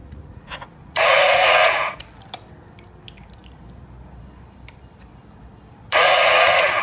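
Small DC diaphragm water pump switching on twice, each time for just under a second and about five seconds apart, spraying water into a bottle cap as it fills it. A few faint clicks follow each run over a low steady hum.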